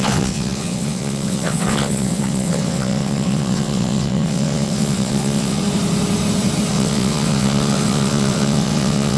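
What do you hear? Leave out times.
Diesel engine of an International log truck running steadily while the truck-mounted knuckleboom loader lifts logs onto the bunks; its pitch rises and falls a little as the hydraulics work.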